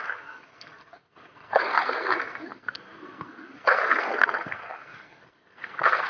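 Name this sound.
water splashing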